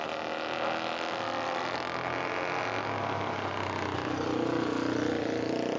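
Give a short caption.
Vintage MV Agusta racing motorcycles revving hard as they accelerate past one after another, the engine note climbing and dropping again and again as the riders change up through the gears.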